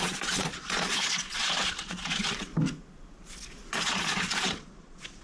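Glossy photo prints rustling and sliding against one another as a gloved hand shuffles through a stack of them, in irregular bursts with a short lull about three seconds in.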